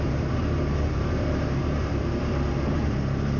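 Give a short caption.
CFMOTO side-by-side's engine running under load on a rocky trail.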